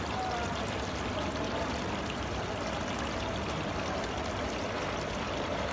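Decorative artificial-rock fountain, water falling steadily from its spouts into small pools with a continuous splashing trickle.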